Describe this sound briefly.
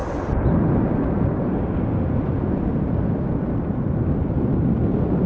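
Boeing 787-8 airliner's low, steady jet rumble after landing, mixed with strong wind buffeting the microphone.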